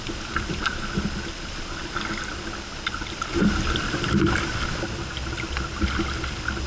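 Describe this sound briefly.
Kayak being paddled on a lake: double-bladed paddle strokes dipping and splashing in the water, with a few sharp knocks.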